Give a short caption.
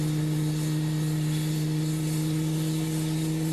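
Airbus A320-family jet airliner on the apron.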